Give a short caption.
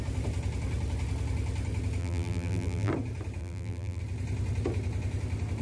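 A boat's engine running steadily with a fast, even pulse.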